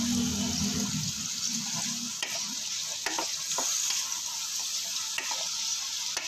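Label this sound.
frying onions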